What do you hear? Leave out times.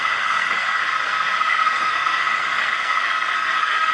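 A LokSound v4 DCC sound decoder in an HO-scale SD45T-2 model locomotive plays its diesel engine sound through the small onboard speaker, a steady drone with a faint hiss.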